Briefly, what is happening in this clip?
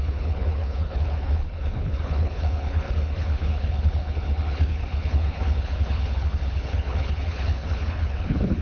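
Horn of a Kansas City Southern F-unit diesel locomotive sounding two long blasts.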